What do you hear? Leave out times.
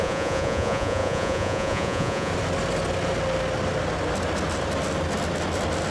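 Crawler bulldozer at work: steady diesel engine rumble under a held, slightly wavering whine.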